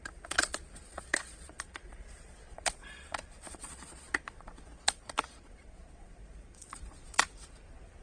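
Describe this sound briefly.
Irregular sharp clicks and taps, a dozen or so spread unevenly, from a clear plastic jar and its lid being handled and tipped, over a low steady rumble.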